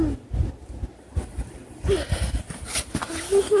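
A small child's short, soft whimpering sounds: one falling whimper at the start, another about two seconds in, and a few brief ones near the end, with quiet in between.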